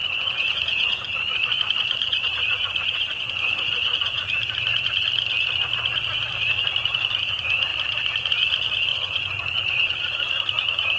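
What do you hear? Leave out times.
A dense chorus of frogs calling: a steady, high band of massed peeping and trilling, with a lower layer of calls beneath.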